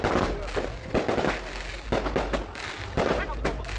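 Fireworks going off in quick, irregular succession: a string of sharp bangs and crackles, several a second.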